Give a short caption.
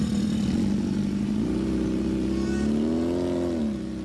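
Motorcycle engines idling in a crowded street.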